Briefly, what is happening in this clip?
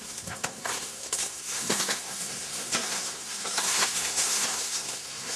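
African elephant breaking branches and stripping foliage.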